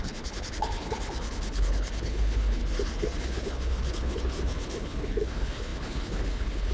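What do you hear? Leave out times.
Steel wool rubbed back and forth in short, irregular strokes against glazed ceramic wall tiles, scrubbing graffiti off them. A low rumble sits underneath.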